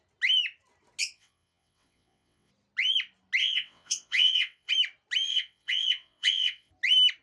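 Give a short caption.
Male cockatiel singing excitedly.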